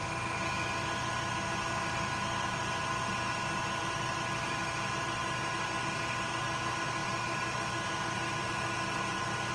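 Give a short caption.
Metal lathe running, taking a light cut with a carbide insert on a stainless steel spindle shaft held on a live centre.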